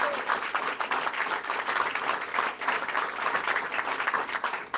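A crowd applauding: many people clapping in a dense, steady patter of hand claps.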